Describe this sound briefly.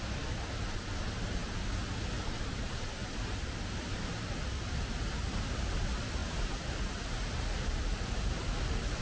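Steady rushing noise with a deep rumble underneath, unbroken throughout.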